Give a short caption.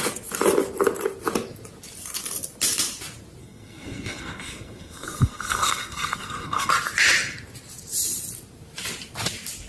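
Glossy slime loaded with glitter, sequins and other toppings being handled and mixed by hand: irregular crinkling and crackling sounds in separate bursts, with quiet gaps between.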